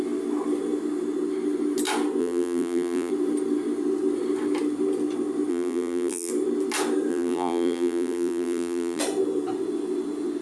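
Steady hum of an industrial sewing machine's motor running idle, with a few sharp snips of scissors trimming thread ends.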